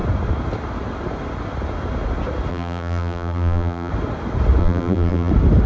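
Car cabin noise while driving on a snow-covered road: a steady low rumble from the engine and tyres. It grows louder about four and a half seconds in.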